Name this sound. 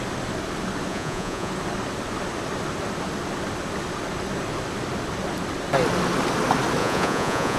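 river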